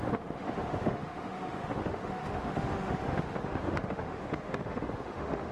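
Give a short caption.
Open-sided amphibious duck boat (a WWII-era DUKW) driving on a dirt trail: engine running under steady wind and road noise.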